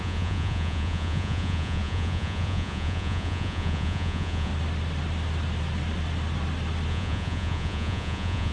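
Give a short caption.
Steady drone of the DynAero MCR01 ultralight's piston engine and propeller with rushing airflow, heard inside the cockpit in flight.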